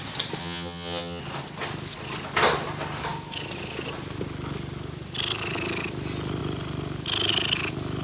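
Blue-point cat purring steadily, a low continuous rumble, with a short sharp noise a little before two and a half seconds in.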